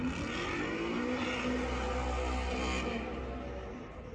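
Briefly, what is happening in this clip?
A car doing a burnout: the engine is held at high revs and rises and falls over and over as the tires spin.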